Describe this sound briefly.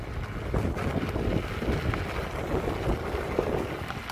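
Wind buffeting the microphone of a camera moving along a gravel track, with a steady rumble and fine crackling from wheels on the gravel.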